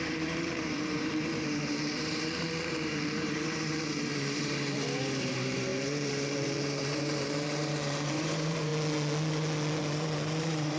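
Pulling tractor's engine running flat out at a nearly steady high pitch under full load as it drags the weight-transfer sled down the track, with a slight rise in pitch about halfway through.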